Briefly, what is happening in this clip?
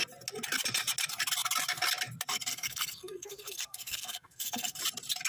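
Thin metal blade scraping rust off the gasket face of an engine thermostat housing, in bursts of rapid scratchy strokes with short pauses between.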